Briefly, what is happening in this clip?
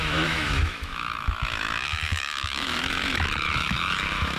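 2013 Suzuki RM-Z450's single-cylinder four-stroke engine being ridden hard on a motocross track, revving up and down again and again through the gears.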